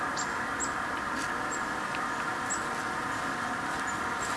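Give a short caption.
Steady rushing hum from a house exhaust vent pipe blowing out steam.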